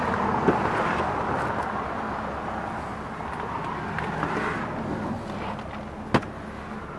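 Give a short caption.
Sharp clicks and clunks of a pickup truck's tool-compartment latches and doors being worked by hand, over a rushing background noise that swells and fades.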